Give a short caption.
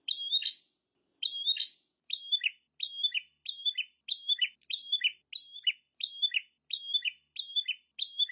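Prenjak, a small prinia-type songbird, calling over and over.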